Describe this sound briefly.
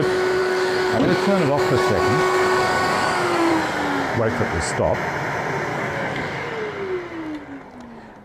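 Table-mounted router running at full speed while the ends of a finger-jointed wooden box are trimmed on it, a steady whine.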